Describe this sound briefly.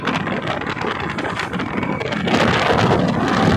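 Motorcycle ridden along a street: engine running under a dense rush of wind on the phone's microphone.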